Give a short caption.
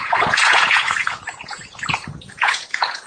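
Shallow muddy water sloshing and splashing as a person works hands in it and wades through it, in irregular bursts.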